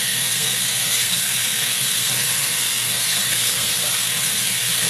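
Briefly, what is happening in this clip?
Bathroom tap running in a steady stream, splashing over a plastic aquarium filter part held under it and into the sink.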